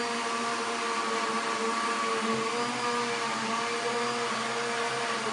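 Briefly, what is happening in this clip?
Countertop blender running steadily, blending chopped carrots with eggs, oil, milk and sugar into a thin carrot-cake batter.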